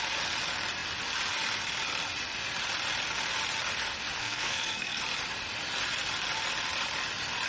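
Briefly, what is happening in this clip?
Small battery-driven electric motor whirring steadily through a train of 3D-printed plastic gears as the walking robot's crank legs turn. The whirr pulses faintly and regularly with the robot's stepping.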